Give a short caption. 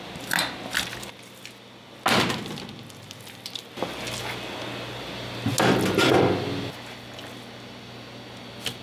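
Kitchen prep sounds.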